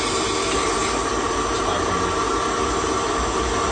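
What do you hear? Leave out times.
Doosan Lynx 220LSYA CNC lathe running a driven live tool in its turret: a steady machine hum with several steady tones over a hiss.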